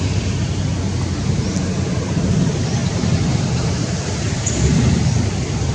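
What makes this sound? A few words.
ambient noise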